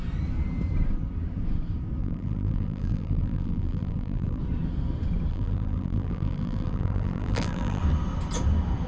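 Siemens Combino tram running along street track: a steady low rumble of motors and steel wheels on rail. Near the end come two sharp metallic clicks about a second apart, each with a short high ring.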